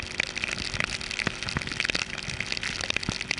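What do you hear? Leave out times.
Heavy rain striking the camera in a dense patter of sharp ticks, over rushing wind and rain hiss, with the Ducati Hypermotard's L-twin engine running underneath, its pitch rising and falling with the throttle.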